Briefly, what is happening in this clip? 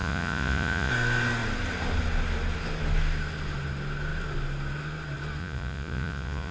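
Snowmobile engine running under throttle, its pitch rising and falling repeatedly as the sled is ridden, with a steady high whine alongside and wind noise on the microphone.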